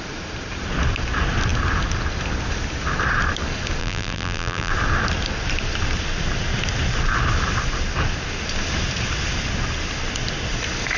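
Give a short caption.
Wind buffeting the microphone over a low rumble of surf, with scattered light clicks and taps.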